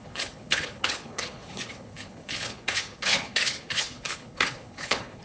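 A tarot deck being shuffled by hand, the cards slapping softly together about three times a second.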